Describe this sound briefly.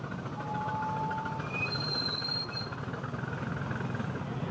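Miniature steam locomotive hauling a passenger train, growing louder as it approaches and passes, its running and the wheels on the rails making a steady rumble.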